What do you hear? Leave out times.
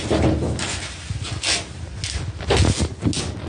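Scattered knocks, bumps and rustles of handling as pinstripe tape is pressed and smoothed onto a truck fender by hand.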